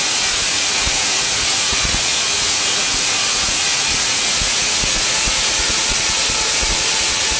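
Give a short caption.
Tesla coil firing.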